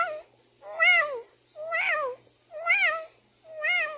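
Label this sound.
kitten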